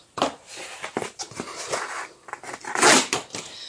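Freshly sharpened Gerber Asada cleaver blade slicing through scrap cardboard: a short rasp about half a second in, faint scraping, then a longer, louder slicing stroke about three seconds in.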